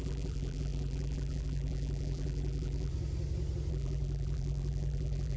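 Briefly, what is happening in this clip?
Truck engine running steadily while driving slowly, a low, even drone heard from inside the cab.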